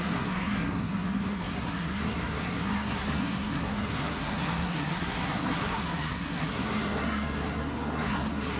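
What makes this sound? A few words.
airplane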